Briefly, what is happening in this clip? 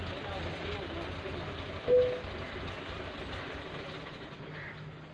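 New Holland tractor's diesel engine running steadily.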